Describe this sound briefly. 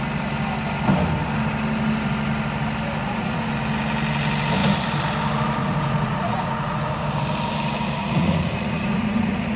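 Heavy diesel engine of a concrete boom pump truck running steadily under load.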